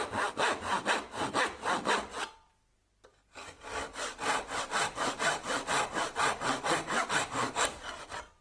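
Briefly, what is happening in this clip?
Hand backsaw cutting through small pieces of wood in several runs of quick, even push-pull strokes, with short pauses between the runs.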